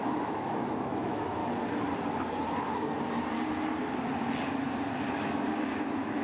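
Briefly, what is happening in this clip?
Race truck engines running on the track in a pack, a loud steady drone whose pitch wavers slightly up and down as they circle.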